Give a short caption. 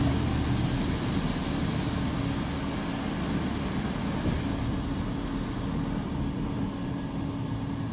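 Automatic tunnel car wash heard from inside the car: a steady rumble and hum from the wash machinery.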